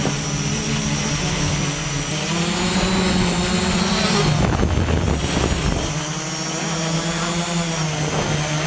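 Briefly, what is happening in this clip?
Multirotor camera drone's motors and propellers running steadily with a constant high whine. Motocross bikes rise and fall in pitch underneath as they rev.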